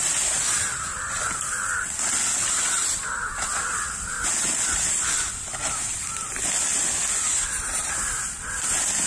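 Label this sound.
scythe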